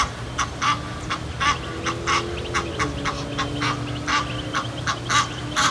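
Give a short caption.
Waterfowl calling.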